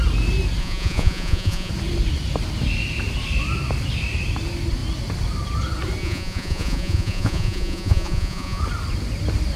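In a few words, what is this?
bird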